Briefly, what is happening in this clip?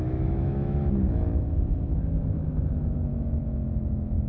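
Yamaha MT-07's parallel-twin engine with an SC-Project exhaust, heard from the rider's seat under way. It pulls up through the revs, dropping in pitch at each gear change.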